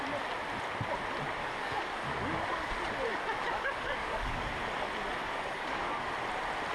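River water rushing and gurgling around a rafting boat, with a single sharp knock about a second in.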